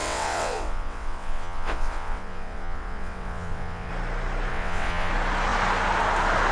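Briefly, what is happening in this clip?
Electric winch on the front of a Jeep whining under load as it pulls a stuck bulldozer on a multi-part rigging line.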